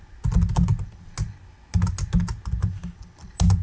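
Computer keyboard typing: two short runs of keystrokes, then one single louder keystroke near the end, the Enter key that runs the typed line in the console.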